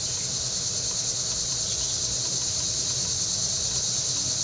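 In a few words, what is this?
insects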